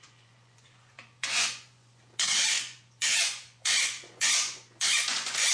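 Hex cap screws being turned out of the Prusa MK3S display's plastic cover with a hex key: a run of short creaking, rubbing strokes, about two a second, starting about one and a half seconds in.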